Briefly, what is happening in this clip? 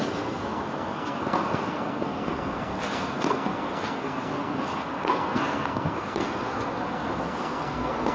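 Tennis rally on a clay court.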